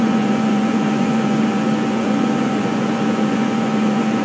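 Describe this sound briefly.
Steady machinery hum: a low drone with two fainter, higher whining tones above it, unchanging throughout.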